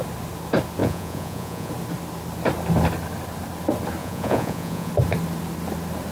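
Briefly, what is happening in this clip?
Scattered knocks and clicks, eight or so at irregular intervals, over a faint steady low hum.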